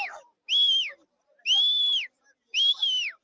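Loud, shrill whistle blasts. A warbling blast that dips twice in pitch ends near the start, and three more follow about a second apart, each rising, holding and falling away.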